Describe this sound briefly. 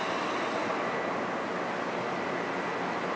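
Overhead bridge crane running while it carries a heavy crane trolley on its hook: a loud, steady mechanical noise with a faint, steady high whine.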